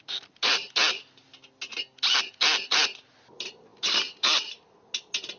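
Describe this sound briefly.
Ratcheting wrench clicking in short, irregular bursts as nuts are tightened onto bolts.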